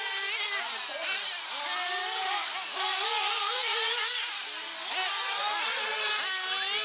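Several 1/8-scale nitro RC buggy engines screaming at high revs, their pitches rising and falling together as the buggies accelerate and brake around the track.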